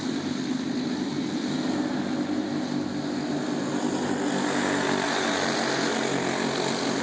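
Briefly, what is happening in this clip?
Several small racing go-kart engines running together as a pack laps a dirt oval, a continuous buzzing drone.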